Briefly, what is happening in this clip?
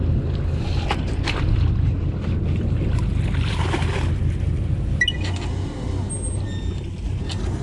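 Fishing boat's engine running steadily.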